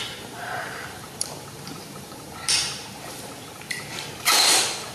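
Close-up eating of juicy green oranges: a few wet bites and chewing clicks, with a louder slurping rush about three-quarters of the way through and a shorter one just after.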